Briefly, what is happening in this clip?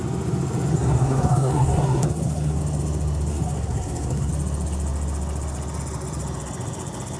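Sharp top-load automatic washing machine running its spin-dry cycle, a steady motor hum.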